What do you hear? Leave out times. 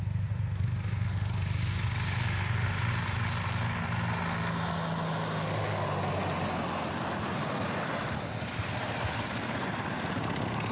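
AH-64 Apache attack helicopter flying low overhead, its main rotor and twin turboshaft engines loud and continuous. The sound shifts and sweeps in pitch as the helicopter passes and turns.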